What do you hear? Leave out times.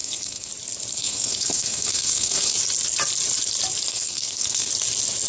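Hot oil sizzling and crackling steadily around flour-and-egg-coated potato balls deep-frying in a pot, with a few light clicks scattered through.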